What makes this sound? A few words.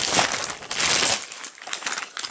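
plastic bag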